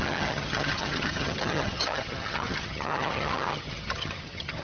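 Mountain bike rolling fast down a rough dirt singletrack: knobby tyres crunching over packed dirt, dry leaves and loose stones, with irregular rattles and knocks from the bike. The noise surges louder twice, briefly about a third of the way in and again just past the middle.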